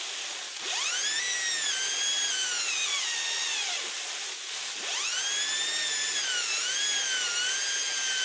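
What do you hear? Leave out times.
A chainsaw chain and sprocket spun by a 60,000 PSI waterjet, giving a high, drill-like whine over the hiss of the jet. The whine's pitch keeps wavering, sagging and recovering, and drops sharply a few times.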